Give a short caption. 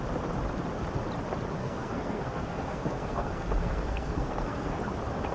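Shower head running, water pouring steadily onto a tiled shower floor and wall: an even rush with a deep rumble underneath and faint scattered droplet ticks.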